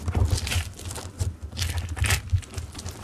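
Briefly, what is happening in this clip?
Fingers pressing, poking and squeezing black glittery slime, giving irregular runs of sticky crackling and popping, with quieter pauses between the squeezes.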